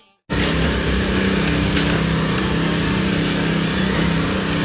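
A steady mechanical hum over a low rumble, starting abruptly about half a second in and holding even throughout.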